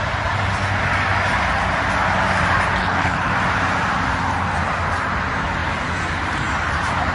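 Steady background noise: a low, fluttering rumble under an even hiss, with no distinct events.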